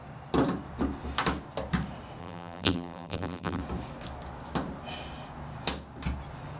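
Irregular metallic clicks and scrapes from a screwdriver working a cut-down key blank jammed in a Kwikset SmartKey deadbolt. The forced plug, its sliders defeated, is being turned back toward its home position.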